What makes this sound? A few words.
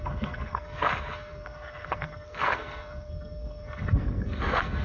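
bucket splashing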